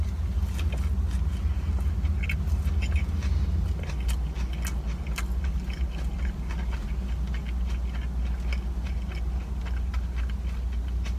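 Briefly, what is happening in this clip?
A person biting into a fried chicken sandwich with lettuce and chewing it with faint, scattered crunches and clicks, over a steady low hum.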